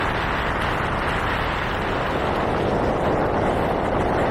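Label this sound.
car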